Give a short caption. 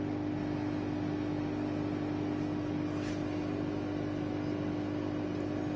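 Steady motor hum with one strong low tone, unchanging throughout. A few faint clicks come from a metal aerosol tin being handled on the rollers of a rotary engraver.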